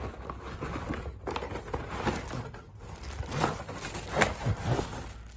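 Unboxing a ring light stand: a cardboard box being handled and the stand, wrapped in a clear plastic bag, slid out of it. The bag crinkles and rustles with many small crackles, loudest about four seconds in.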